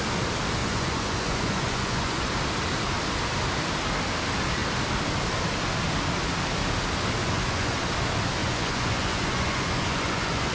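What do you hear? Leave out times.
Waterfall pouring into a narrow rock gorge close by: a steady, even rush of falling water.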